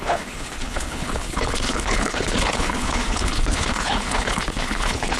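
Mountain bike descending a rough, wet dirt trail: a dense crackle and rattle of tyres and drivetrain over a low rumble. It gets louder about one and a half seconds in.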